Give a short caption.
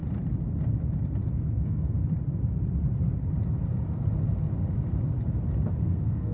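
Airbus A330-200 cabin noise from a seat behind the wing during liftoff and the initial climb: a loud, steady low rumble of the twin engines at takeoff thrust and the rushing air.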